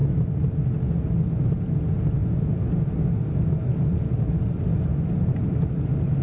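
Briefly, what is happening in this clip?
Steady, loud cabin rumble of a Boeing 777-200ER, its Rolls-Royce Trent 895 engines and airflow heard from inside the cabin.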